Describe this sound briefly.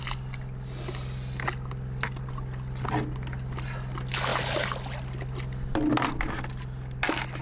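Dungeness crabs being cleaned by hand: an irregular run of sharp cracks and snaps as the shells are broken apart, with a few wet splashing sounds. A steady low hum runs underneath.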